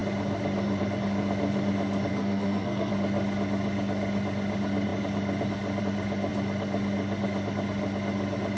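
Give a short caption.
Electric potter's wheel motor running at a steady speed with a low, even hum while wet porcelain clay is thrown on it. A few faint short clicks sound over the hum.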